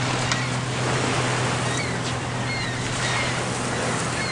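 Sea waves washing onto a pebble beach, with a low steady hum underneath. Several short, falling gull cries come in over the surf in the second half.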